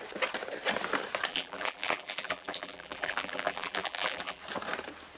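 Cardboard chocolate advent calendar door being torn open and its thin plastic chocolate tray pulled out: a run of irregular crinkling and crackling that dies down near the end.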